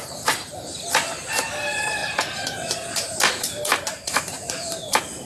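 Knife chopping vegetables on a plastic cutting board, with sharp irregular strikes about one or two a second, mixed with eggshells being cracked. A rooster crows once in the background about a second in.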